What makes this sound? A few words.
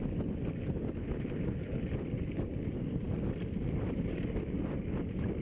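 wind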